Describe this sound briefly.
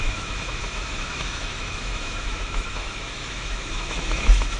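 Honda XR250 Tornado's single-cylinder four-stroke engine running as the dirt bike rides over a rough, rocky track, with wind buffeting the microphone.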